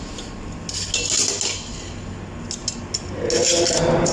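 A screwdriver clicking and scraping against an exit sign's aluminium channel and plastic retaining clips as the clips are pried open to free the circuit board: a few sharp clicks, then a longer scrape near the end.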